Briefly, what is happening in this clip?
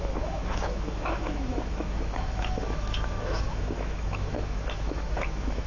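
Close-up chewing and wet mouth clicks of a person eating rice and chicken curry by hand, picked up by a clip-on microphone. The clicks come at an uneven pace over a steady low hum.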